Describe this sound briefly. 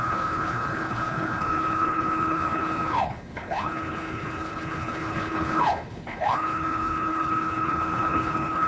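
CNC router's Y-axis stepper motors whining steadily as they drive the gantry along its ball screws.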